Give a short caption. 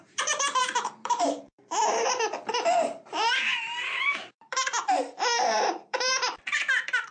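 A baby laughing in repeated high-pitched fits of short bursts, with brief pauses between them.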